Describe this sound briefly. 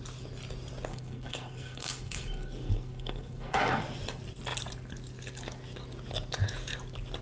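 Mukbang eating sounds: chewing and mouth noises with frequent small clinks of a utensil against a plate, and a few louder clatters spread through. A faint steady low hum runs underneath.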